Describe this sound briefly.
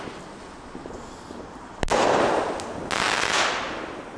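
Consumer aerial fireworks going off shot after shot, about a dozen in all.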